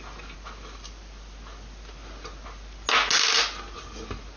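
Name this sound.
metal parts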